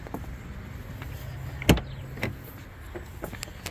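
2020 Nissan Sentra's driver's door latch clicking as the door is opened: one sharp click about two seconds in, then a softer click about half a second later.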